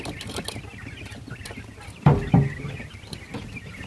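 Coturnix quail stirring in their pen: light scattered clicks and pattering, with two louder knocks a little over two seconds in.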